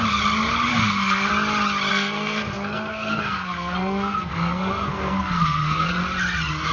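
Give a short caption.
A car drifting in circles.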